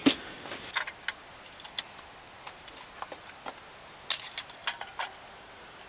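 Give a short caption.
Small metal stove parts being handled and fitted by hand: scattered clicks and light metallic taps.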